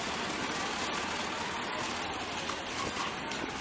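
Steady, loud machine din of a garment factory sewing floor: many industrial sewing machines running at once in a continuous drone.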